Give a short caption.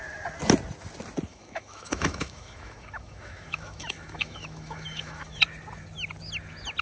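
Gamefowl chickens clucking.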